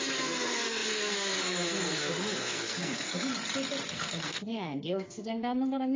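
Electric kitchen mixer grinder with its jar lid held down, the motor winding down after running, its pitch falling steadily over about three seconds. The grinding noise cuts off suddenly about four seconds in, and a voice follows.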